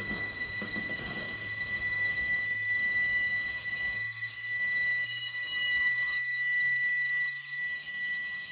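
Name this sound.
freight train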